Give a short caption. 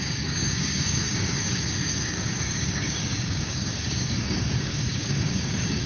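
Loaded ballast hopper cars rolling past on the rails: a steady low rumble from the wheels and trucks, with high-pitched wheel squeal held throughout.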